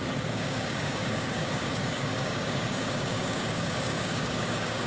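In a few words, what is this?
farm machinery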